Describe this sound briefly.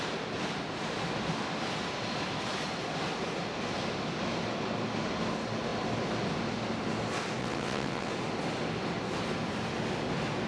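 Boeing 747-400's four Rolls-Royce RB211 turbofan engines running at taxi thrust: a steady rush with a faint high whine.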